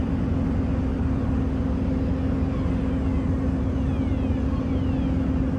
Dunkerque Port Freycinet Mole 4 - DK Port Freyc Mole 4
Dunkerque, Port Freycinet, Mole 4, noises from repair docks across the basin. 2 x Rode NT2A, RME Quadmic, EMU 1616.